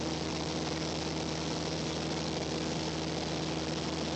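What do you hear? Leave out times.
Cessna 182's piston engine and propeller running steadily in flight, heard inside the cabin: a constant low hum under an even hiss, with no change in pitch.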